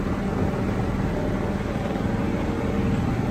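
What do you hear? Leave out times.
A boat's engine running steadily, a low even hum.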